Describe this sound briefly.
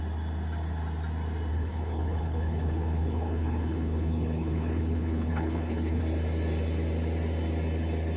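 Bobcat MT85 mini track loader's diesel engine running steadily with a deep, even hum while the loader drives with a loaded bucket.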